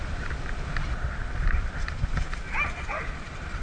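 A dog gives a couple of short yelps about three seconds in, over a steady low rumble from riding along the gravel track.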